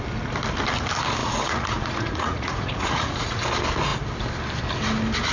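Close-up eating sounds of someone chewing chili-coated seafood: irregular wet smacks and clicks of the mouth.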